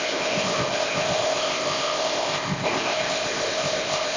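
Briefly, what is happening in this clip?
Chainsaw running at high revs while carving into a wooden plank. Its pitch dips briefly several times as the cut loads and eases.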